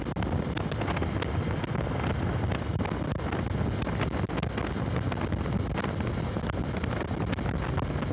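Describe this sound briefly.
A Honda NXR 150's single-cylinder engine running at a steady cruising speed under heavy wind rush on the microphone, with frequent brief crackles.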